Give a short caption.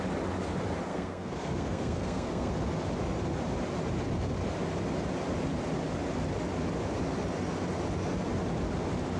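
Dairy barn's shower-and-ventilation cooling system running: a steady, loud rushing with a low hum underneath.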